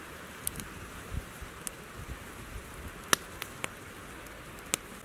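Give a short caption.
Wood campfire crackling, irregular sharp snaps and pops over a soft steady hiss.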